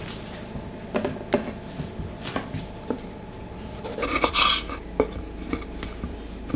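A knife cutting cherry tomatoes on a wooden chopping board: scattered light taps of the blade on the board, a louder crisp cluster about four and a half seconds in, and a sharp loud cut near the end.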